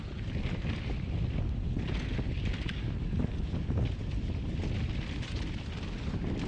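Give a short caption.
Wind buffeting a chest-mounted action camera's microphone as a mountain bike rolls along a dirt trail, with tyre noise and scattered clicks and knocks from the bike over the bumps.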